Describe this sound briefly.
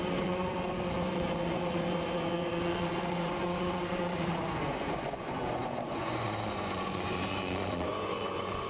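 Yamaha KT100J 100cc two-stroke single-cylinder kart engine running loud at full throttle.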